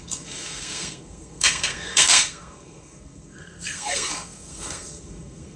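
Crafting handling sounds: a short rustle, then scissors set down on the table with a sharp clatter about two seconds in. Near the end comes a short scraping screech falling in pitch as washi tape is pulled out along the plastic-covered diamond painting canvas.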